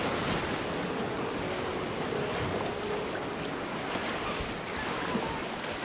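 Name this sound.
river rapid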